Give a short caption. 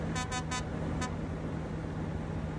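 Heavy diesel engines of lined-up trucks and a tractor running at idle.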